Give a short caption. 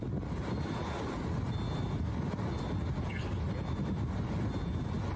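Vehicle driving slowly down a flooded street in hurricane wind and rain: a steady low rumble and hiss, with faint high beeps that come and go.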